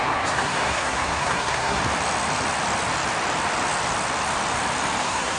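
Steady running noise heard inside a 71-931M Vityaz-M articulated tram car, with a high hiss that comes in about half a second in and stops near the end.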